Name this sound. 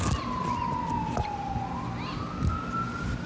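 siren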